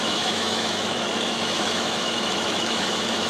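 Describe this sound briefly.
Fiat-Allis AD14-C crawler dozer's diesel engine running at full power under heavy load, pushing on hard ground.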